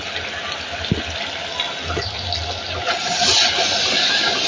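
Beef and fresh tomato paste sizzling in hot ghee in a clay handi as the paste goes in and is stirred with a spatula. A single sharp click comes about a second in, and the sizzle grows louder from about halfway.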